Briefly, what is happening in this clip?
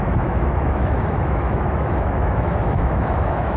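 A steady low outdoor rumble with no clear source.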